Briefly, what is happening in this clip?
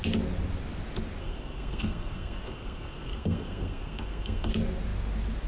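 Diamond-painting drill pen tapping small resin drills onto the sticky canvas and picking them up from the plastic tray.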